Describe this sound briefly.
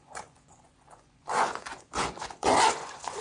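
Hands squeezing and stretching slime, making a string of short sticky clicks and pops.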